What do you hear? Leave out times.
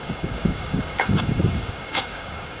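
Cleaver slicing garlic and chilies on a wooden chopping block: irregular, unhurried knife taps and dull knocks against the wood, with a few sharp clicks spread through.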